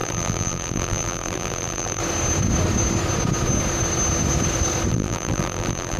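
Modified pulling tractor's engine running steadily far down the track, with a high, steady whine, while wind gusts on the microphone.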